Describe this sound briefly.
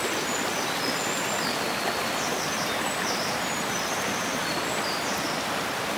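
Shallow mountain stream running over rocks: a steady rush of water.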